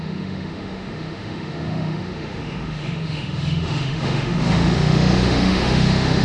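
Motor vehicle noise that swells over the second half, like a vehicle passing. A bird chirps several times in quick succession about halfway through.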